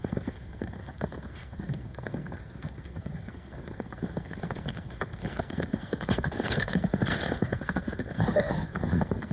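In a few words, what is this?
horse hooves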